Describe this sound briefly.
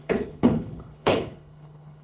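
Scattered knocks and clatters of drywall tools being handled, a tape measure and an aluminium drywall T-square, as the square is set against a sheet of drywall.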